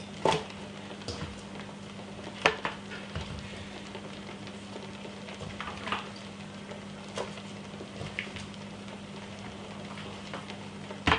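Marinated lamb chops being lifted from a stainless steel bowl and laid in a metal roasting tray: scattered light clinks and taps against the bowl and tray, a second or more apart, over a steady low hum.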